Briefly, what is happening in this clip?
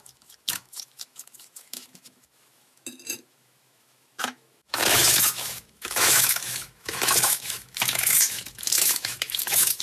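Hands squishing and pressing glossy slime, making sticky clicks and pops.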